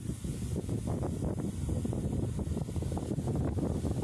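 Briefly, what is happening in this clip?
Wind buffeting the microphone: a loud, uneven low rumble that rises and falls throughout.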